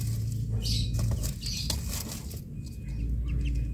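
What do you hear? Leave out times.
Chickens clucking in the background, with dry leaves in a nest rustling and crackling as a hand moves among the eggs, over a steady low rumble.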